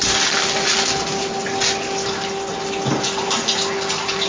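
Water running and splashing, like a kitchen tap rinsing something, with a steady hum underneath.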